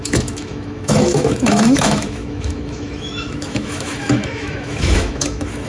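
Kitchen handling sounds: a stainless mesh strainer clattering against the steel sink, loudest about a second in, then a few softer knocks and the rustle of a cloth being folded over soaked sticky rice in a bamboo basket.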